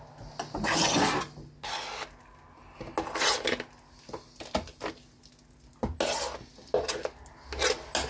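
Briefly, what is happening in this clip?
Dishes being handled: a spoon and pot knocking and scraping in irregular clinks.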